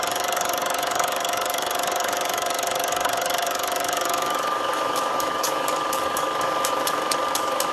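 Steady mechanical whirring with a held whine that steps higher about halfway through, and sharp ticks from about four and a half seconds in that come faster towards the end.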